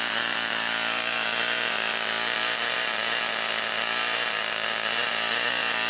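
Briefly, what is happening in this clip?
Vintage Frog 500 spark-ignition two-stroke model aircraft engine running steadily on petrol, its propeller spinning, with a high, even buzz.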